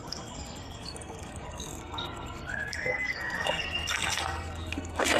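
A hooked tench splashing at the surface close in, a loud burst of about a second near the end, with songbirds singing faintly throughout.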